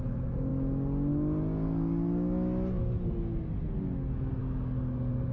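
BMW straight-six engine under hard driving, heard from inside the cabin. The note climbs for about three seconds, breaks off briefly, dips, then climbs again as the throttle is worked through tight corners.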